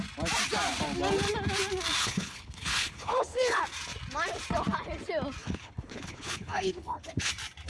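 Excited high-pitched voices calling out and laughing without clear words, over scattered knocks and rubbing noise.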